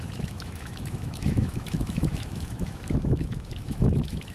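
Shallow muddy water sloshing and splashing as a person wades through it, in several irregular surges, with wind rumbling on the microphone.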